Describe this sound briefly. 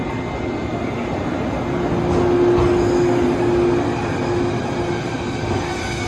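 Shinano Railway 115 series electric multiple unit pulling into the platform, its wheels and running gear rumbling past with a few clicks early in the pass.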